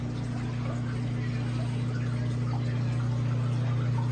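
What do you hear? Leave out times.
Saltwater reef aquarium running.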